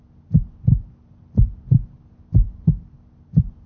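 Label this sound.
applause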